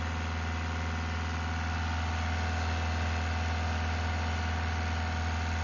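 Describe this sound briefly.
Volkswagen Polo TDI diesel engine idling steadily while its water pump circulates coolant, the cooling system being bled of air.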